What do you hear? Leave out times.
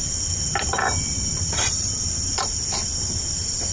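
Tropical forest ambience.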